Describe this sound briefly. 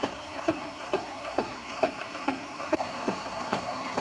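Homebuilt power hacksaw, driven by a surplus grinder's motor, running.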